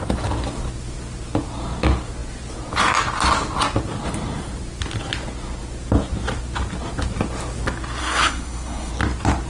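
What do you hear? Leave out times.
Small plastic Lego bricks and plates clicking and snapping as they are pressed onto a model, with light handling of loose pieces.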